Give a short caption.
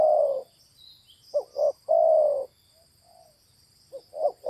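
Spotted dove cooing.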